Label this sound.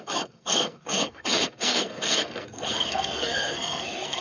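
RC car motor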